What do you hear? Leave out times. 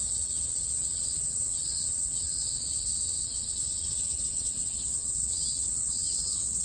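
Summer cicada chorus: a steady, high-pitched shrilling drone.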